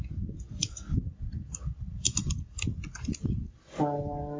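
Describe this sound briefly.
Typing on a computer keyboard: quick, uneven key clicks over a steady low rumble.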